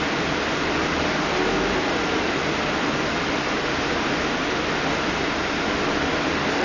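Scania K310UD double-decker bus under way, heard inside the lower deck: its Scania DC9 nine-litre five-cylinder diesel engine and ZF Ecomat automatic gearbox running as a steady drone over road noise. A faint whine rises in pitch now and then.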